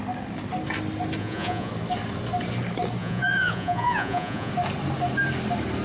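Young macaques give a few short, arching squeaks about halfway through, over a steady run of short low piping notes repeating about four or five times a second.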